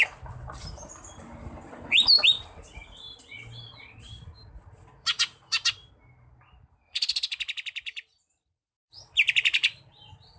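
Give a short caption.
Lesser green leafbird (cucak ijo mini) singing.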